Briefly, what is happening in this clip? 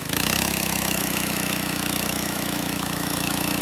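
Single-cylinder 212cc ProPoint 7.5 hp engine on a homemade track sled running hard under load through deep snow.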